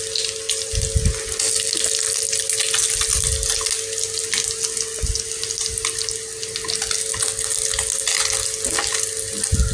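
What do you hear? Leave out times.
Cá chốt catfish frying in a pan of hot oil, a steady crackling sizzle that swells and eases.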